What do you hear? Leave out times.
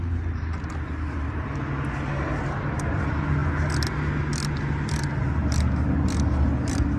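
Light clicks and handling noises of a red power wire and its terminal being fitted at a car battery, over a low steady hum.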